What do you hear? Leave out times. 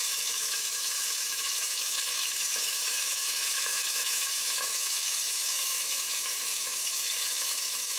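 Flour-coated torpedo scad (chencaru) frying in hot oil in a covered pan: a steady sizzle with a few small pops of oil.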